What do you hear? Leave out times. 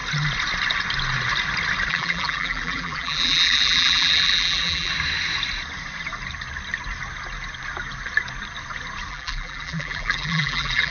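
Scuba diver's open-circuit regulator heard underwater.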